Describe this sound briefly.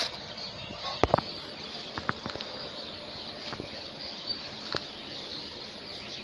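Outdoor ambience with a steady insect hiss, broken by a few sharp clicks and crinkles of handling.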